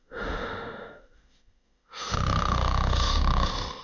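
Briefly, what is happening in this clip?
Snoring.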